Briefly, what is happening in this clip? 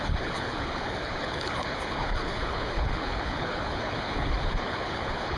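A steady rushing hiss of outdoor background noise, with a few soft low thumps.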